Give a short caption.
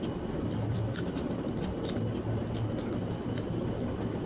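Close-miked eating sounds: a person chewing roast chicken, with scattered sharp clicks and crackles from the mouth and from fingers handling the food, over a low steady hum.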